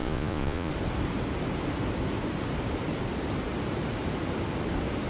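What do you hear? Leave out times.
A river rushing through whitewater rapids: a steady, unbroken rush of water.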